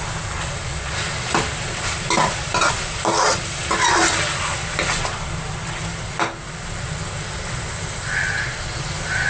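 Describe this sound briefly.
Metal spoon stirring and scraping through chana dal, spinach and potatoes frying in a metal pan. There is a steady low sizzle, with irregular clicks and scrapes as the spoon strikes the pan.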